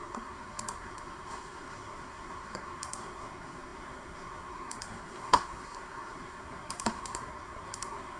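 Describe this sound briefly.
Scattered clicks of a computer mouse and keyboard during photo editing, over a steady faint hum.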